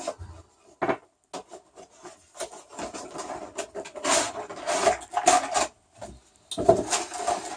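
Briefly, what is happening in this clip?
A small cardboard collectible box being unpacked by hand: a hobby blade slits the seal, the flaps are opened and a clear plastic clamshell tray is pulled out. It is a run of sharp clicks and scrapes.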